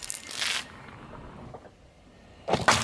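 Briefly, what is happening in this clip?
A car tyre crushing a wrapped packaged block.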